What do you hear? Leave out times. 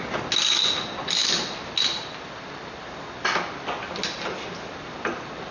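Hand ratchet wrench clicking in several short bursts of quick, ringing clicks with pauses between, as it turns an E14 Torx socket to loosen the alternator's mounting bolts.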